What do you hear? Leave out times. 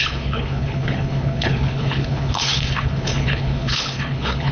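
Close-mouthed eating sounds: chewing and crunching of kerupuk crackers and noodles.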